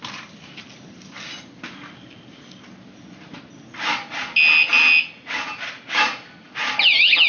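Guardian catalytic converter alarm going off: two short, loud, high beeps about halfway through, then its warbling siren starts near the end, sweeping rapidly up and down. The alarm trips on any vibration or tap.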